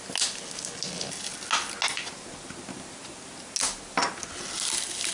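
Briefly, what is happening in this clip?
Plastic wrapping and tape being peeled and pulled off a LiPo battery pack by hand.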